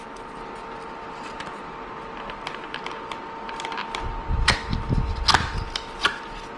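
Hands unwrapping and opening a gift-wrapped cardboard box: scattered light taps and rustles of paper and cardboard, with a few louder knocks and thumps about halfway through as the box is opened. A faint steady hum runs underneath.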